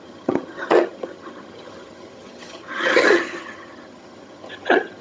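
Coin clicking down on a cardboard box, two sharp taps within the first second, then a soft scraping rustle about three seconds in as a cat's paw reaches out of the box's slot for the coin, and another click near the end.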